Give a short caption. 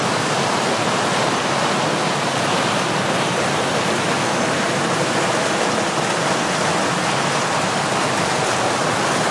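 Steady rush of running water, an even splashing noise with no rhythm or change.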